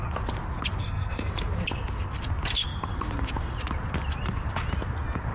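Tennis point on a hard court: three sharp racket-on-ball hits about a second and a half apart, with lighter ball bounces and footsteps on the court between them, over a steady low rumble.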